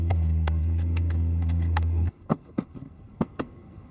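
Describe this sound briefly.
An engine running steadily.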